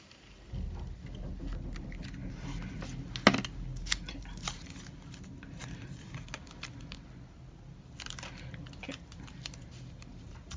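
Hands handling a paper planner and sticker sheets: faint paper crinkling and rustling with scattered small clicks, the sharpest about three seconds in, over a low rumble.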